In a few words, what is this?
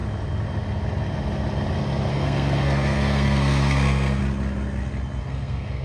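fire engine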